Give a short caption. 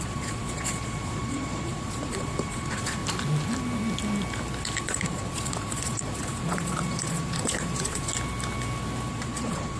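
Puppy crunching dry kibble, eating from a stainless steel bowl, heard as scattered clusters of sharp crunches and clicks with pauses between them.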